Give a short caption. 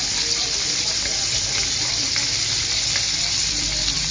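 Whole fish frying in hot oil in a metal wok, a steady sizzle with small crackles and pops from the bubbling oil.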